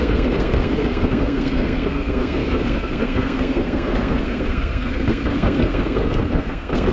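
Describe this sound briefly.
Full-suspension mountain bike (2021 Ibis Mojo HD5) descending a rocky dirt trail: steady tyre noise over dirt and stones, with many small knocks and rattles from the bike over the rough ground.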